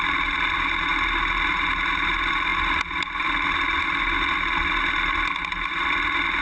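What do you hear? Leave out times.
BMW F800GS motorcycle's parallel-twin engine running at steady revs while the bike rides over a grass trail.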